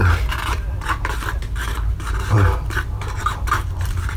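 Eating noodles: scattered scrapes and clicks of a fork against a foam bowl, with chewing.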